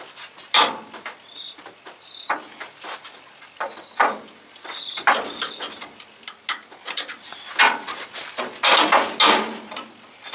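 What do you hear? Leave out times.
Steel clunks and knocks as a 1932 Ford front cross member is shifted and set into place between steel chassis rails, with scattered irregular impacts and scrapes.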